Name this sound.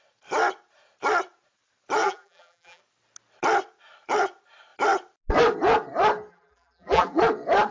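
dog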